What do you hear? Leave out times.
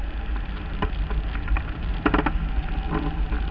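Airflow buffeting the microphone of a camera mounted on a hang glider in flight: a steady low rumble.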